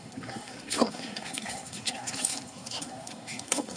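Wet Labrador puppy giving a brief whimper about a second in, with a couple of other faint short sounds from it as it is held and handled.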